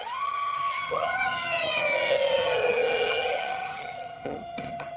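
Two voices howling in long wailing glides, mimicking a storm wind. One rises sharply at the start and then holds, slowly sinking in pitch. The other joins about a second in, swoops up and then down, and breaks off after about three and a half seconds.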